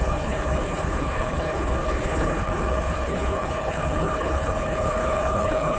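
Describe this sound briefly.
An EN57 electric multiple unit's motor car running at steady speed, heard from inside the passenger compartment.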